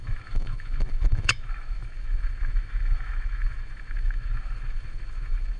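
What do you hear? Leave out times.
Mountain bike ridden along a rocky dirt single track, heard from the rider's own bike: a steady low rumble of tyres and frame over the trail.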